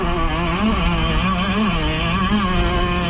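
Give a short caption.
Motocross bike engine revving hard and dropping back over and over as the rider accelerates, shifts and brakes around a dirt track, with wind rumbling on the microphone.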